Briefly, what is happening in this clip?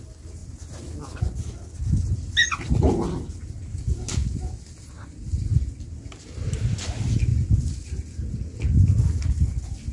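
Puppies play-fighting on gravel: irregular scuffling and crunching of stones.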